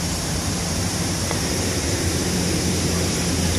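A steady low mechanical drone with a hum underneath grows gradually louder. Two faint clicks come from a metal spoon against a plastic food container, about half a second and one and a half seconds in.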